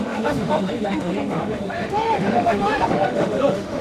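Crowd of men talking over one another, many overlapping voices at once.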